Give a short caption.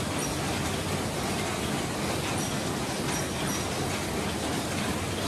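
Ham sausage production machine running: a steady mechanical hum and rattle.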